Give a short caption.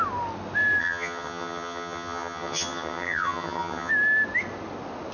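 A man whistling to call birds to the seed on his outstretched hand.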